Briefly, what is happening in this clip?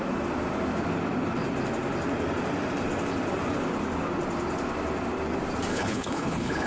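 City bus running between stops, heard from inside the passenger cabin: a steady mix of engine and road noise.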